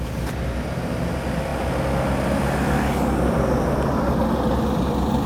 Soundscapes > Urban
voice 14-11-2025 8 car
Car, vehicle